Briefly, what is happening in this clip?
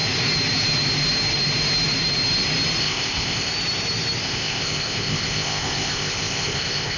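Westland Wasp helicopter's turboshaft engine starting up.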